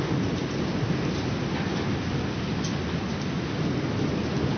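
Heavy rain falling steadily on a street, an even hiss with a few faint sharp ticks of drops.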